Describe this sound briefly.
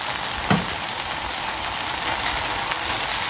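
Rice noodles, scallions and cabbage sizzling as they stir-fry in a pan, tossed with wooden chopsticks that click against the pan now and then.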